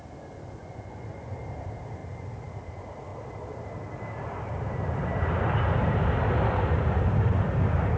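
Airliner engines growing louder as the aircraft nears: a low rumble swells over about five seconds and stays loud near the end. A faint high whine is heard in the first few seconds.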